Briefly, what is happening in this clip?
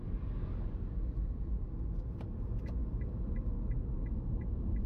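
Steady road and engine noise heard from inside a car cruising at about 50 mph, a constant low rumble.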